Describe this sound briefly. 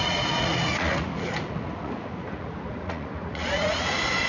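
Cordless drill boring screw holes through a sliding mosquito-net door's handle into its powder-coated frame: two runs of steady whine.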